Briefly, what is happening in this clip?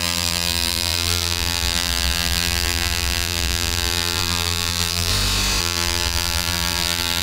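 Electric bench polisher running steadily, with a steel hammer head pressed against its spinning buffing wheel: a constant motor hum with the rubbing of metal on the buff.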